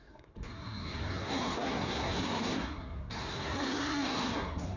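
Cordless drill, used rather than an impact driver, driving screws through metal gable trim into a metal roof panel: two runs of about two seconds each with a short pause between. It cuts off suddenly near the end.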